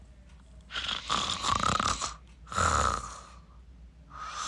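Exaggerated comic snoring: three long snores in a row, the third still going at the end.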